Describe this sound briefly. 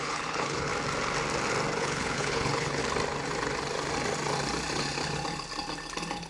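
Electric ice shaver running while ice is pressed into its blade: a steady motor hum under the scraping, crunching of ice being shaved into fine snow.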